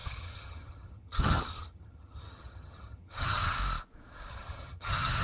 13-Woman snoring (voice)-210819 2208
A woman snores and snorts whilst sleeping.